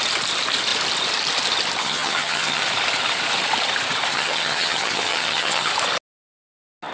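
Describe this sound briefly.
Water running steadily through a small field irrigation channel, an even rushing and trickling.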